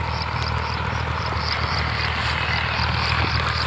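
Rhythmic high-pitched chirping from calling wildlife, about four pulses a second, over a steady low outdoor hum.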